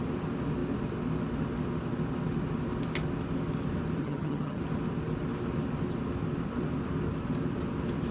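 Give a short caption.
Steady low machine hum and rumble, with two light clicks.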